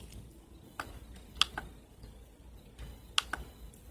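Short sharp clicks from a laptop's controls as a web page is scrolled down: one at the start, one about a second in, a quick pair in the middle and another quick pair near the end.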